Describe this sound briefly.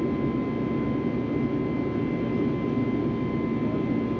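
Steady cabin noise of an Airbus A321 in flight: an even rush of jet engine and airflow noise with a steady whine-like tone above it.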